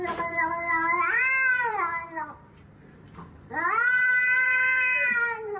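A grey shorthair cat yowling in two long, drawn-out meows: the first rises in pitch and then drops away at its end, and the second starts a little under three and a half seconds in and slowly falls in pitch.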